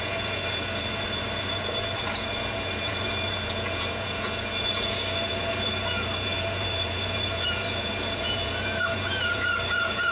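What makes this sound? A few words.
school bell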